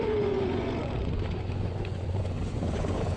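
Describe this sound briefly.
Mountain bike descending a grassy, rocky trail: tyres rolling over rough ground, the bike rattling.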